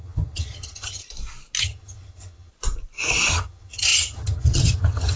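Utility knife cutting and scraping the shrink wrap on a sealed trading-card hobby box in several short raspy strokes, with thumps from the box being handled.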